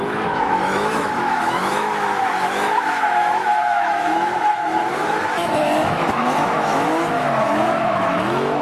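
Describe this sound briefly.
Dodge V8 muscle cars doing donuts: continuous tyre squeal from the spinning rear tyres.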